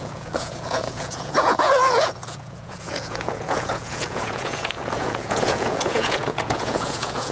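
An animal call, drawn out and rising then falling in pitch, about one and a half seconds in, over a steady clatter of clicks and noise.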